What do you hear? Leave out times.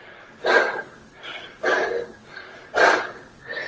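A man breathing hard from exercise.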